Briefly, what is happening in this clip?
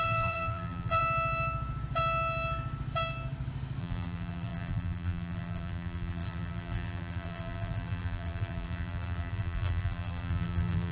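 A Philippine National Railways diesel multiple unit approaching and passing close by, its diesel engine giving a steady low rumble.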